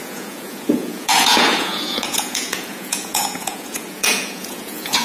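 Plastic clicks and clatter of a USB wall charger and its cable being handled on a tabletop: a string of short, sharp knocks, the loudest about a second in and again about three and a half seconds in.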